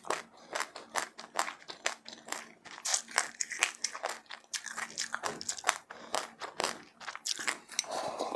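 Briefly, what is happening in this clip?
Ice being bitten and chewed in rapid, crisp crunches.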